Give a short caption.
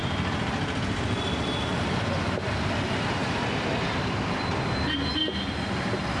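Steady roar of busy street traffic, with vehicle horns tooting now and then.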